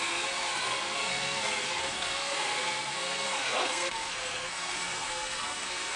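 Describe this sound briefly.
Cordless drill running with a corn cob on its chuck pressed against a man's teeth: a steady whine over a hiss.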